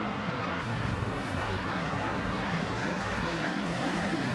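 Street traffic: a motor vehicle's engine running close by over a loud, steady rush of road noise, which cuts off suddenly near the end.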